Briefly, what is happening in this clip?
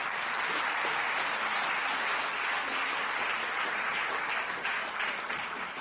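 Audience applauding.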